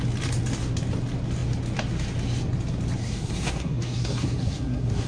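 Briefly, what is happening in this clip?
Steady low hum with scattered light clicks and rustles, typical of craft supplies being handled.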